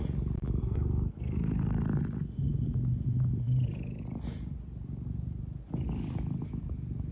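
Domestic cat purring close to the microphone: a low, pulsing purr that runs in stretches broken by short pauses for breath.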